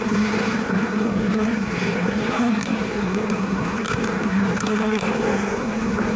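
Honeybees from an opened nuc colony buzzing in a steady low hum, with a few faint clicks.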